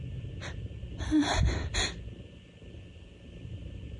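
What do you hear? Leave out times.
A woman's sharp, hitching in-breaths, about nine short gasps in a row, some with a slight vocal catch: the build-up to an allergy sneeze.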